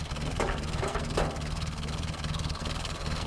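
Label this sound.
car engine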